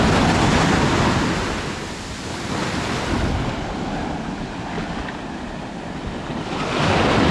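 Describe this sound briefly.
Small ocean waves breaking and washing up the sand in the shallows.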